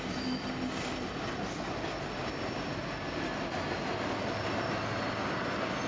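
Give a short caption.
Intermodal freight train's loaded container and trailer cars rolling steadily past, steel wheels squealing on the rails with clicks and clatter over the rail joints.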